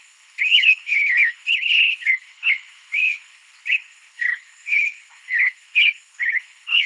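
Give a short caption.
Creamy-bellied thrush singing.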